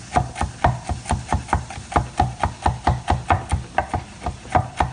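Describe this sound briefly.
Chef's knife chopping garlic cloves on a wooden cutting board, the blade knocking on the wood.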